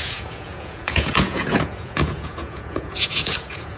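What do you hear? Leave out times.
Small paper snips cutting cardstock in a long series of short snips.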